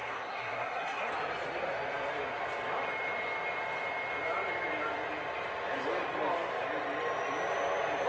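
Indistinct chatter of several people talking at once, with a few thin steady high tones running underneath.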